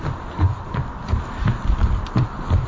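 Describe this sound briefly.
A runner's footsteps on a trail.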